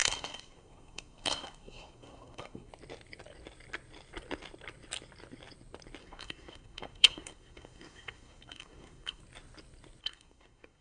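Close-miked biting into a crunchy hard taco shell, with a loud crunch at the start and another about one and a half seconds in, then chewing: a long run of small crunches and clicks, one sharper crack about seven seconds in.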